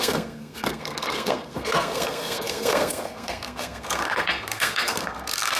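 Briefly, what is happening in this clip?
A clear plastic packaging insert and a cardboard box being handled as a boxed vinyl figure is unpacked.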